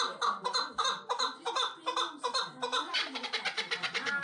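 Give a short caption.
Male chukar partridge calling nonstop.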